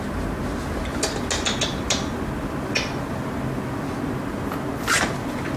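A quick run of about five small sharp clicks, a single click a second later, and a short crinkle near the end: puppies' claws and paws on plastic-backed pee pads.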